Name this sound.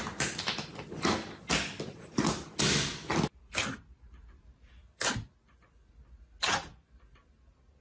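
slime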